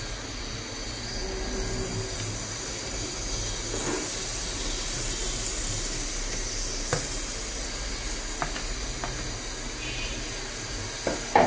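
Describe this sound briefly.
Chicken and potato curry sizzling in an aluminium pot, a steady hiss, while a metal spatula scrapes and knocks against the pot.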